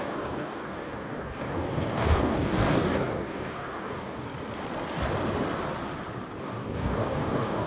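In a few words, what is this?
ocean waves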